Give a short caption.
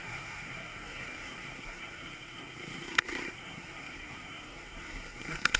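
Enduro dirt bike engine heard from the rider's seat, running on and off the throttle along a trail.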